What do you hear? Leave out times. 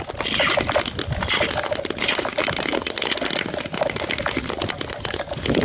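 Ice skate blades scraping and gliding over black lake ice, a steady run of scrapes, clicks and crackles.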